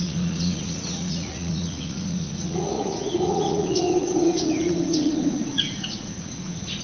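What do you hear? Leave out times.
Rainforest ambience.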